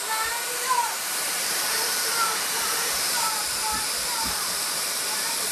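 Dyson DC35 cordless stick vacuum running steadily at full suction: an even, high hiss of rushing air from its motor and cyclone.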